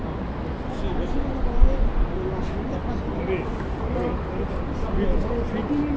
bilbao uribitarte pier
the pier of Uribitarte near the river and in front of the town hall
Biscay, Spain